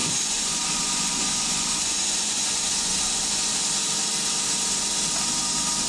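Hercus PC200 CNC lathe spindle running at speed, turning free-cutting steel, under the steady hiss of a Noga spray-mist coolant unit.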